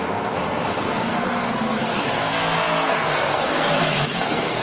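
Drag radial race cars at full throttle down the drag strip. The engine sound is loud throughout and loudest about four seconds in, as a Fox-body Mustang notchback passes, then begins to fade.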